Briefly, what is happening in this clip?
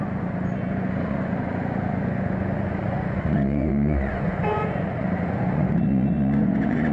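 Slow, dense city traffic: motorcycle and car engines running at low speed.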